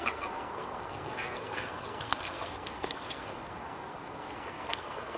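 Steady rush of river water with a few short, faint calls and splashes from a seagull hooked on a fishing line.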